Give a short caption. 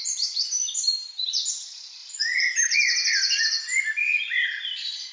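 Birdsong: several birds singing in bursts of chirps, up-and-down whistled notes and rapid trills.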